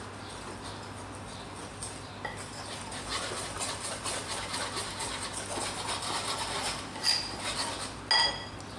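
Wire whisk stirring chickpea-flour batter in a ceramic bowl, soft and faint. About seven and a half seconds in come two sharp ringing clinks, then a louder knock just before the end.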